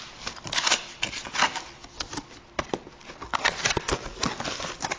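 A cardboard box being turned over and its flaps pulled open: an irregular run of scrapes, taps and rustles.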